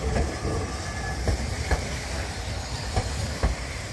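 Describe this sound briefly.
Kagoshima city streetcar running over the points and curve of a street junction, its wheels clicking over the rail joints.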